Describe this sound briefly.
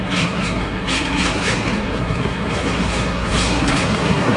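Locomotive-hauled Intercity passenger train passing close by.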